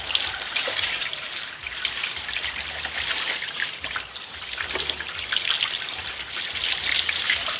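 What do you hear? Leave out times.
Water trickling out of a PVC pipe onto cloth that is being scrubbed and rinsed by hand, with irregular small splashes.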